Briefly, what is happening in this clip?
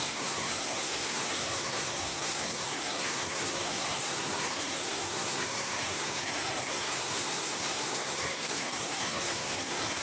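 Heavy rain falling steadily, with water pouring off the edge of a corrugated roof in streams: an even, unbroken hiss.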